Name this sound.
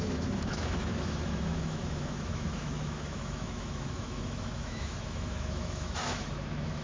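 bus engine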